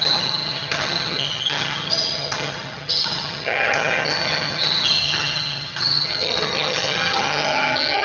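Basketball game in a sports hall: the ball bouncing on the court amid players' shouts and calls, echoing in the large hall.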